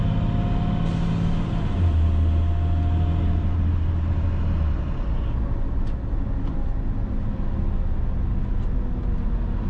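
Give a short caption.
A school bus's International MaxxForce DT inline-six diesel running while driving, its engine note rising and dropping several times.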